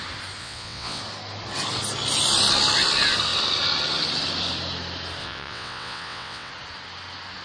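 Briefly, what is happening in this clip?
A motor vehicle's engine running close by.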